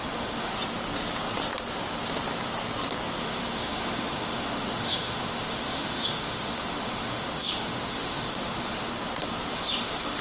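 A bird calling outdoors with short, falling chirps every second or two, over a steady hiss; a few sharp clicks are heard, the loudest about one and a half seconds in.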